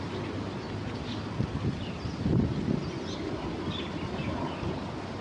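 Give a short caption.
Many small birds chirping and calling over a steady low rumble of traffic.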